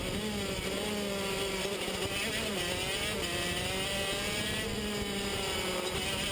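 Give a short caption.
125 cc KZ two-stroke shifter kart engine at full race pace, heard onboard, revving up and dropping back over and over as the kart accelerates and brakes through the corners.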